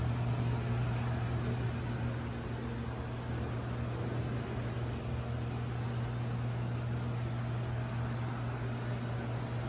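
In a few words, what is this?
machine hum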